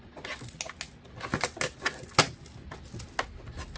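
Irregular sharp plastic clicks and snaps as the JBL PartyBox Stage 320's plastic trim and its clips are pried and pulled loose, the loudest snaps about halfway through and near the end.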